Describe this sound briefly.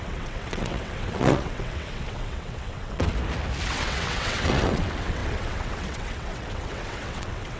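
Volcanic fissure eruption: a steady rumble and hiss of lava fountaining.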